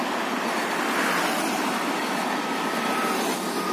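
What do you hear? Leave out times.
Indian Railways passenger coaches rolling past at close range, giving a steady rumble of wheels on rail.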